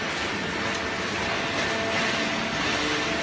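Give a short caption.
Automatic horizontal hydraulic baler for waste carton running: a steady mechanical din.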